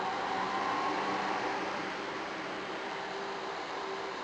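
Sun Fire rack server powering up: its cooling fans whir up to speed with a rising pitch over the first second, then settle into a loud, steady hum.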